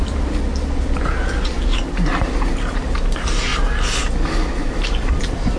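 A person chewing a mouthful of meatball and pasta, soft scattered mouth noises with a few faint clicks, over a low steady hum.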